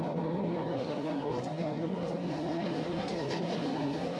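A Southern Class 377 Electrostar electric train running at speed, heard from inside the carriage: a steady rumble of wheels on the rails with a steady hum and a few faint ticks.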